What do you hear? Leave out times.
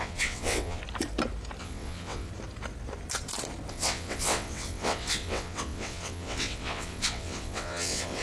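Close-miked chewing and crunching of food in the mouth, with many sharp, crisp crunches scattered throughout: raw spring onion being bitten and chewed along with soy paneer bhurji and rice.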